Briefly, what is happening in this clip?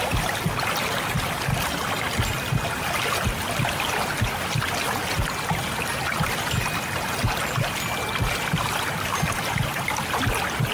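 Water running and lapping.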